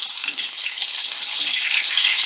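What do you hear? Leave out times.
Batter-coated pumpkin flower fritters (kakharu phula bara) sizzling in shallow oil on a flat tawa, with scrapes and taps of a metal spatula as they are turned.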